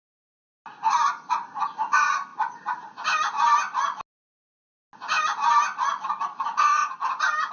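Chickens clucking in two bursts of about three seconds each, with a short gap between them. The first burst cuts off abruptly.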